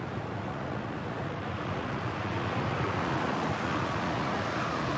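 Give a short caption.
Car driving along a multi-lane road heard from inside the cabin.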